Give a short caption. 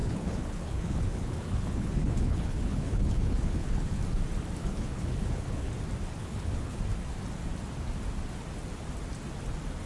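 Steady rain falling, with rolls of thunder.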